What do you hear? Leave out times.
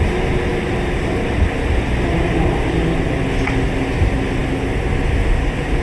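Steady hiss and low rumble of a boosted recording, in which a faint, indistinct sound is presented as an unexplained voice that nobody heard at the time.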